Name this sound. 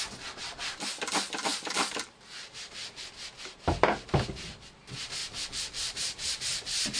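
wiping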